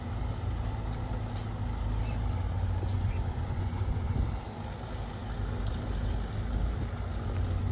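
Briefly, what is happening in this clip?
A motor vehicle's engine running steadily with a low drone.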